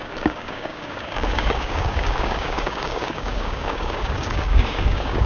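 Fat tyres of an off-road wheelchair built from two e-bikes rolling over a gravel trail, a steady noisy hiss, with a single click about half a second in and a low rumble from about one and a half seconds in.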